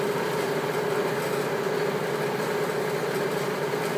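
Steady mechanical hum with one constant mid-pitched tone over a soft hiss, unchanging throughout.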